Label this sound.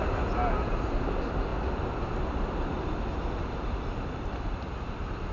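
traffic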